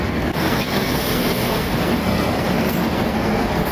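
Loud, steady mechanical noise with no clear rhythm or single stroke.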